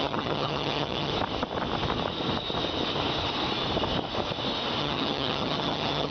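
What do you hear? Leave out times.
Steady rush of wind and rolling wheel noise from a moving passenger train, heard at an open carriage window, with no breaks.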